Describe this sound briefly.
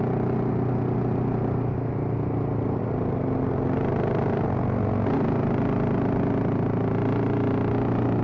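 Motorcycle engine running steadily and loudly while riding.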